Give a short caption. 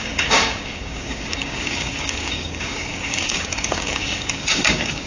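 Hand tools working on an HB23 electric scooter's metal stem and folding joint: an Allen key and a screwdriver clicking and clinking against the parts.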